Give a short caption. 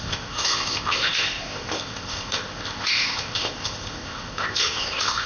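Close-up biting and chewing of crisp puffed-rice snacks.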